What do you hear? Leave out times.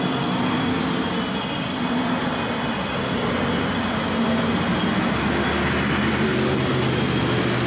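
Freight train rolling slowly away.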